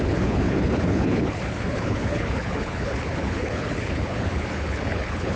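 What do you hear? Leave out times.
Range Rover Sport wading through a shallow river toward the microphone: engine and water noise grow slowly louder as it comes closer, with wind rumbling on the microphone.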